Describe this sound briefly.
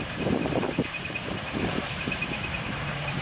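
Laverda M306 combine harvester running as it cuts standing wheat, a steady machine noise with a constant high whine over it.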